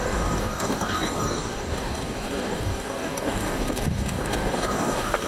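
Steady rushing storm noise of wind and rain.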